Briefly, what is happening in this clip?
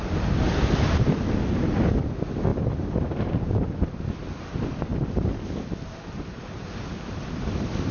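Wind buffeting the microphone on a moving boat, a steady low rumble with water noise under it.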